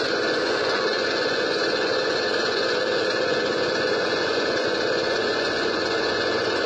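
Steady engine-like drone at a constant idle, with no change in speed.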